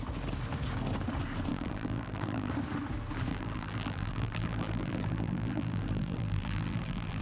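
Wind buffeting the microphone of a handlebar-mounted GoPro on a moving mountain bike, a loud steady rumble. Frequent small clicks and rattles from the bike and the loose clamp mount run through it as the bike rolls over the trail.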